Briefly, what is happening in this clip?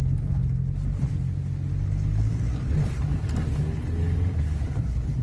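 Peugeot 106 engine and running gear heard from inside the cabin while driving over a rough dirt track, the revs rising and falling.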